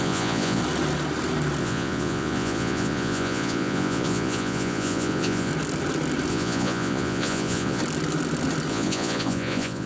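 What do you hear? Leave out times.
Land Rover Defender engine running as the truck drives over rough, rutted dirt tracks, heard from inside the cab, with frequent knocks and rattles from the body over the bumps.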